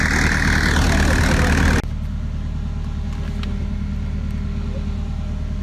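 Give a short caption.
Tow truck's engine running with its hydraulics working the tilted flatbed, loud.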